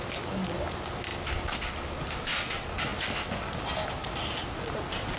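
Irregular light knocks and clicks from a harnessed Haflinger mare and her hitched cart: her hooves shift on asphalt and the cart and harness rattle as it is climbed into.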